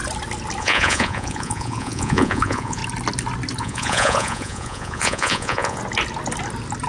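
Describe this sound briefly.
Water trickling through a marble run's tracks, with marbles and wooden balls knocking and clacking at irregular moments as they roll.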